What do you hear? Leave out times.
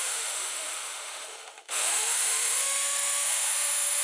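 Homelite electric chainsaw running at full speed with a steady whine.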